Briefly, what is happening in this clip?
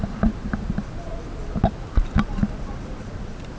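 Irregular crunching clicks of footsteps on shell-strewn sand.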